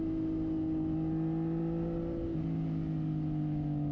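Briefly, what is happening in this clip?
Naked motorcycle's engine running at road speed, heard from the rider's helmet mic over a rush of wind noise.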